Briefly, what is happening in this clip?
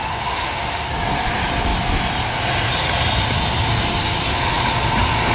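A long JR Freight container train passing: container wagons rolling steadily along the track with a continuous rumble and clatter. A steady high-pitched ring runs over it, and strong wind buffets the microphone.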